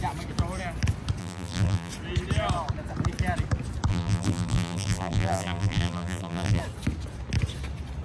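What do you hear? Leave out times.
A basketball is bounced again and again on an outdoor hard court as players dribble. Players' voices call out in the distance.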